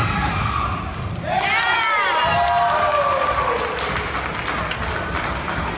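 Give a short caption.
Basketball gym during a youth game: a ball bouncing on the hardwood floor and sneakers squeaking.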